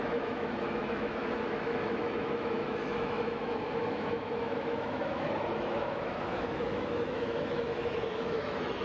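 Class 91 electric locomotive with its Mk4 coaches passing close by: a steady rumble of wheels on rail with a few held humming tones from the locomotive over it.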